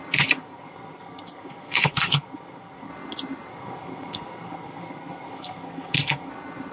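Computer keyboard keys being tapped: scattered single clicks and quick runs of two or three keystrokes at an irregular pace.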